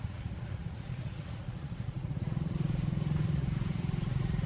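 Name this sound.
insect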